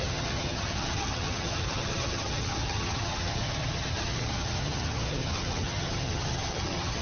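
Steady rush of a waterfall and stream cascading over rocks, with an uneven low rumble underneath.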